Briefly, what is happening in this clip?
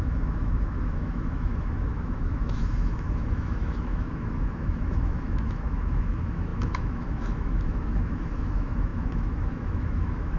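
A few scattered key and button clicks on a laptop keyboard, over a steady low hum.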